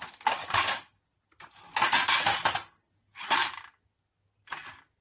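A 300 rpm geared DC motor running a test lifter arm in four short bursts of different lengths, its gearbox whirring and rattling as it strains to raise a robot of about the same weight.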